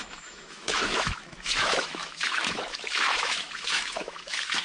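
Footsteps on a wet, muddy trail: boots squelching and splashing through shallow puddles, in a steady series of steps starting about a second in.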